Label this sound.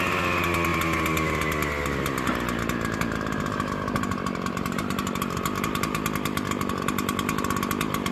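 petrol engine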